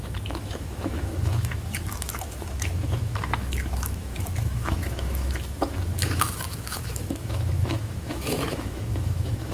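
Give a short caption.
A person chewing and biting food close to the microphone, with sharp crisp bites scattered irregularly through.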